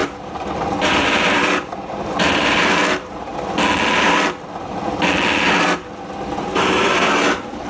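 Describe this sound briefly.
Electric motor with saw discs on its shaft cutting slots into a PVC borewell casing pipe.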